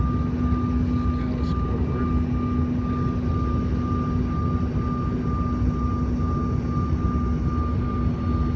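Aircraft engines running steadily, heard inside the passenger cabin: a constant loud rushing noise with a low hum and a higher whine held throughout.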